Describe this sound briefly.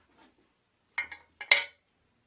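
Metal sprayer parts clinking and knocking as they are dropped one after another into a plastic-bag-lined box.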